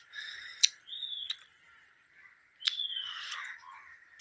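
A few short, high, falling bird chirps, with scattered sharp clicks between them.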